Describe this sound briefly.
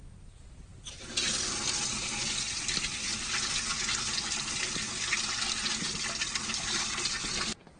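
Water running from an outdoor tap over apricots held under it to be rinsed, splashing onto pebbles below.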